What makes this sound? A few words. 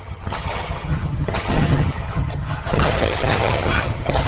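pistol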